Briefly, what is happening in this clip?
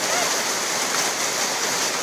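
Steady rain, with rainwater pouring from the top of an overflowing drainpipe and splashing down: an even, unbroken hiss of falling water.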